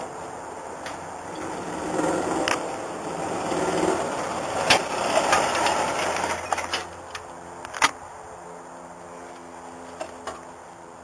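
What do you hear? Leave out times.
Old utility golf cart with a small engine running as it drives up over rough ground, getting louder as it comes close, with a few sharp knocks and rattles from the body.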